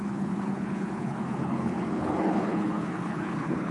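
A motor vehicle driving past, its engine and road noise a steady drone that swells slightly about halfway through.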